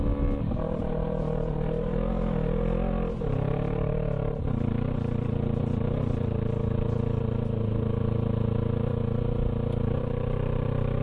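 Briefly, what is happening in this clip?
Kawasaki Versys parallel-twin engine running straight-piped, with the muffler removed and only the bare header pipe left, very loud as the motorcycle is ridden under way.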